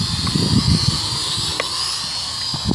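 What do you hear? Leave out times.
Banshee Zero X quadcopter drone's propellers whining at a high, slightly wavering pitch as it hovers low.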